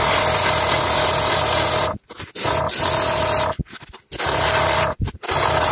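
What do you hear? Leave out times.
Gravity-feed airbrush spraying paint.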